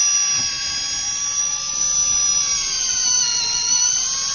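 Electric deep-drop fishing reel (CX-4MP) motor whining steadily as it winds line up under the weight of a hooked fish, its pitch wavering slightly and dipping briefly about three and a half seconds in.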